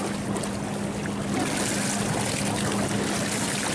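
Steady rushing of wind and water, swelling and easing, with a constant low hum underneath.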